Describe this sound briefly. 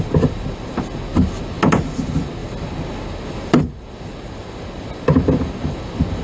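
Irregular clicks, taps and knocks of a screwdriver working against the hard plastic of a Renault Laguna II's glovebox surround, with a few sharp snaps spread through. These are the glovebox fixings being undone to reach the cabin filter.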